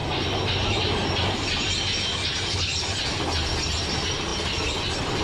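Mine-train roller coaster climbing a chain lift hill: the lift chain and anti-rollback pawls clatter steadily over a low rumble from the train.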